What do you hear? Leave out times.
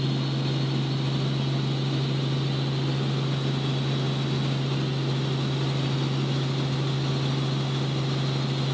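Small helicopter in flight heard from inside the cabin: the engine and rotors make a steady, unbroken drone, with a strong low hum and a thin high whine above it.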